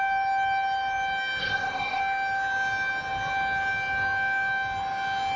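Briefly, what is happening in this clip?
A short rush of noise.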